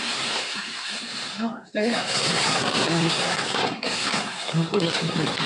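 Plastic shopping bag rustling and crinkling as items are dug out of it, in two stretches: a softer one, then after a brief break a louder, denser rustle with sharp crackles.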